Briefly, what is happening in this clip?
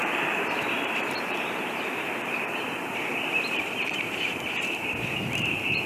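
Steady forest ambience at an eagle's nest: a constant hiss with faint, scattered bird calls through it and a few soft low bumps.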